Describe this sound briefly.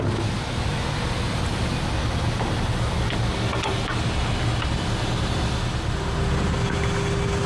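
A steady low background rumble.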